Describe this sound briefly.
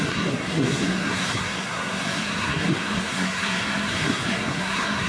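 Kubota DC-70 Plus rice combine harvester working through standing rice: its diesel engine runs steadily under load with a constant hum, over the whir of the threshing and straw-discharge machinery and irregular low knocks.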